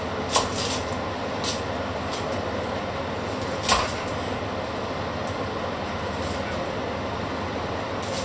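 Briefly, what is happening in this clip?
Onions being peeled with a small kitchen knife over a wooden cutting board: a few sharp taps and clicks.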